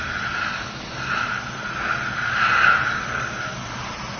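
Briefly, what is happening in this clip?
Gravity-feed airbrush spraying metallic red model paint.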